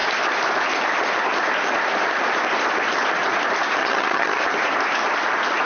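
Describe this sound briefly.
Audience applauding.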